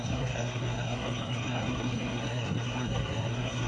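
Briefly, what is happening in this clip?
Metal lathe running steadily during a thread-cutting pass, its motor and gear train humming with a few constant tones.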